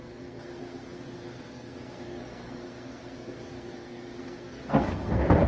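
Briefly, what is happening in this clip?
Shinano Railway 115 series electric train heard from inside the car as it pulls away: a steady low hum.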